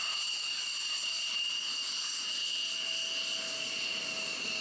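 F-16 fighter jet taxiing at low power: its engine gives a steady high-pitched whine, several even tones over a jet rush.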